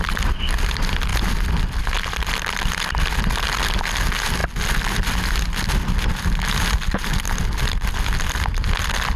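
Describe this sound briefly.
Typhoon eyewall winds and driving rain beating on a small action camera: a loud, steady rush of wind rumble and rain hiss, full of small clicks from drops hitting the camera.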